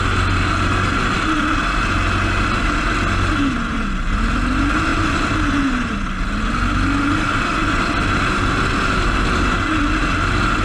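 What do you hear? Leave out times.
Single-cylinder Briggs & Stratton engine of a Baja SAE off-road car heard from on board, its pitch dropping several times as the car slows into turns and rising again as it accelerates out. A steady high-pitched whine runs alongside the engine.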